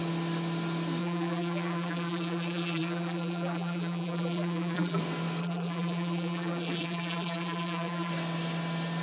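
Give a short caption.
4-axis CNC router spindle running at 20,000 rpm while carving a foam block: a steady hum with a constant higher tone.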